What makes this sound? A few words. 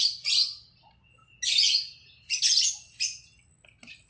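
bird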